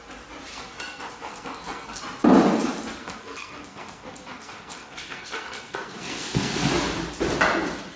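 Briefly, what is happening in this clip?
A dog searching among cardboard boxes on a tile floor: a series of short, noisy bursts of breathing and movement.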